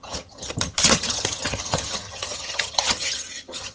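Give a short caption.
Plastic shrink-wrap being torn off a cardboard trading card box, crinkling.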